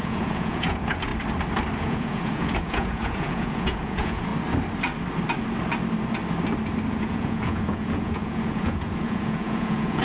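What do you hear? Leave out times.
Crane Carrier LET2 garbage truck with a Heil PowerTrak rear-loader body running steadily while its packer and cart tipper work, with repeated clanks and knocks as carts are tipped and trash drops into the hopper.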